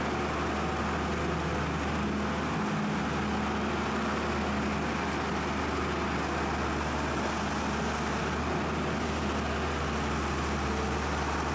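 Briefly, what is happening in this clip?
Hyundai R2200LC-3 crawler excavator's diesel engine running steadily, a continuous low hum.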